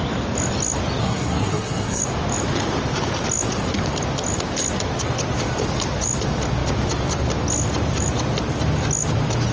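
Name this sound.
forest ambience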